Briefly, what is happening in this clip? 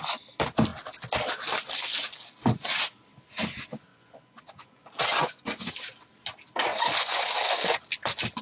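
Hands tearing open and crinkling the wrapping of a trading-card box and its foil packs, with cardboard and packs knocking on the table.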